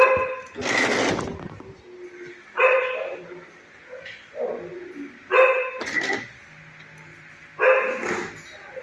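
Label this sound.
dog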